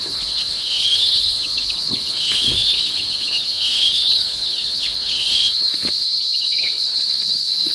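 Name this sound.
insects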